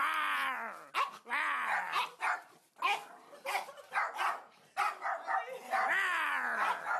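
Dogs barking and yelping excitedly: drawn-out high yelps about a second long that fall in pitch, with a run of short sharp yaps between them in the middle.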